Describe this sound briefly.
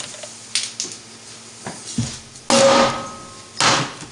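Hammer blows on the rim lip of an aluminium alloy wheel, knocking out a dent at a welded crack repair.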